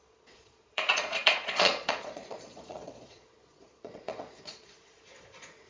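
Metal parts and hand tools clinking and clattering as the front suspension's upper control arm is worked back into place: a busy burst about a second in that fades over two seconds, and a shorter one about four seconds in.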